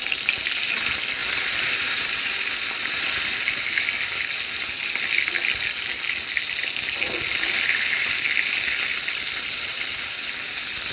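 Fish steaks frying in hot oil in a kadai: a steady sizzle with fine crackling spatters as they are turned over to fry the second side.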